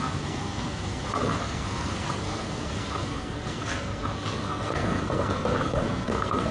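A bottle turntable feeding machine running, with light plastic jars knocking and clattering against each other and the stainless steel guide rails as the rotating table crowds them toward the outlet, over a steady running hum. The knocks come thicker from about four and a half seconds in.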